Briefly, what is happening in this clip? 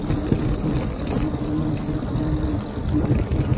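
Electric bike ridden over rough off-road ground: a faint steady motor whine over the rumble of tyres and frame, with scattered small knocks and rattles.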